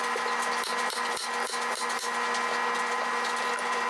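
Chef's knife dicing firm lobster mushrooms on a plastic cutting board: a quick run of knife strikes against the board, about three or four a second.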